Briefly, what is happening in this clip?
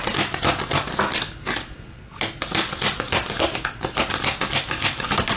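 Tarot cards being shuffled by hand: a rapid run of card flicks.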